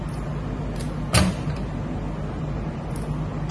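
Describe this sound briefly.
Paper being folded and creased by hand.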